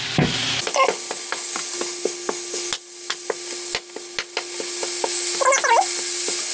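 Raw ground beef sizzling in a hot frying pan while a wooden spatula chops and breaks it up, with irregular taps and scrapes of the spatula against the pan.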